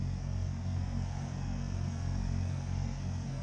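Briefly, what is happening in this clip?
Norfolk and Western Class J steam locomotive moving slowly: a steady low hum with a constant high hiss over it, and no distinct exhaust beats.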